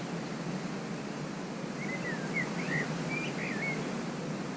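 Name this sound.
bird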